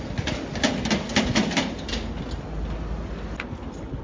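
A rapid, irregular run of sharp clicks or taps, about four or five a second, through the first two seconds, fading into a low rumble with one more click near the end.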